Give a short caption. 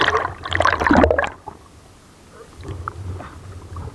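Water splashing and sloshing close to the microphone.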